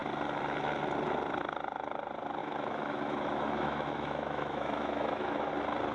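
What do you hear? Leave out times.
Eurocopter BK 117 helicopter's twin turbines and rotors running loud and steady, with a constant turbine whine over the rotor noise, as it lifts off from the pad into a hover.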